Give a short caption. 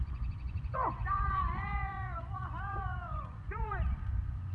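Wind rumbling on the microphone.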